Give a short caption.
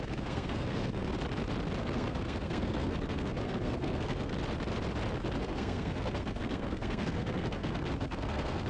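Bell UH-1 Huey helicopter in low flight, heard from inside the cabin: steady, loud rotor and engine noise with heavy wind buffeting the microphone.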